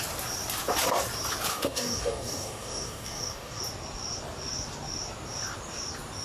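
An insect chirping in an even rhythm, about two to three high chirps a second, with a brief louder sound about half a second in.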